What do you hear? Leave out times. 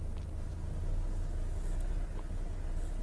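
Delivery truck running, a steady low engine and road rumble with a couple of faint ticks.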